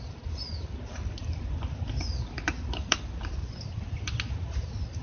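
Kittens crunching dry cat kibble: faint, irregular crisp clicks, a few louder ones after about the middle.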